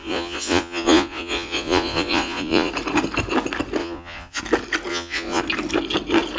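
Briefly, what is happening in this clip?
Close-miked chewing of food, with a steady stream of quick, wet, irregular mouth clicks and a few short pauses between mouthfuls.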